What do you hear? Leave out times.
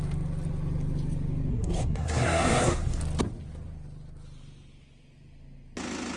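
A car running slowly with a steady low engine hum while its tyre rolls over and crushes objects.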